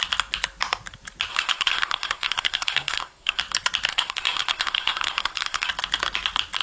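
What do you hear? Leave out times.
Fast, continuous typing on a Special Dolphin mechanical keyboard fitted with stock, unlubricated Tecsee Bubble 65g linear switches on an aluminium plate.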